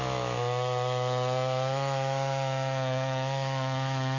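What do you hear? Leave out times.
Lombard two-stroke chainsaw with a freshly sharpened chain running at full throttle and cutting through a log.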